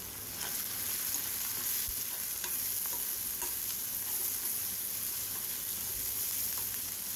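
Chopped onions and turmeric sizzling in hot oil in a metal kadai, stirred with a metal spoon that scrapes and clicks against the pan. The sizzle swells about half a second in, as the stirring starts.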